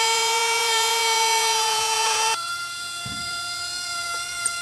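Electric wood router running at speed, a steady high whine. About two and a half seconds in it switches abruptly to a quieter whine at a different pitch, with a faint knock a little later.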